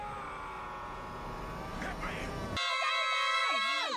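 A man's voice dragging out a long, held 'meeee' over film street noise, as in the captioned 'HIT MEEEEEE'. A little under three seconds in it cuts off abruptly to a bright, clean, heavily processed voice-like sound with several pitches sliding up and down.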